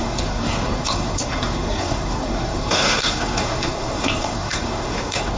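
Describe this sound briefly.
A person chewing a mouthful of beef chop steak: soft wet mouth clicks scattered through.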